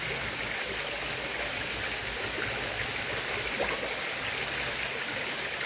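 Steady wash of flowing river water, with a single faint knock about three and a half seconds in.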